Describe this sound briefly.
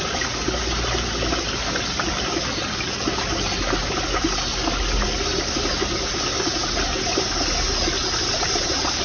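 Water trickling steadily into a small fish pond.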